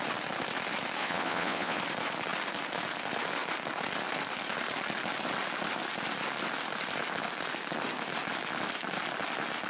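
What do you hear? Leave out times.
A huge roll of firecrackers burning through on the ground, a dense continuous string of rapid bangs that keeps an even level.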